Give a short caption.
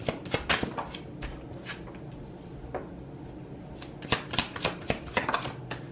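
A tarot deck being shuffled by hand.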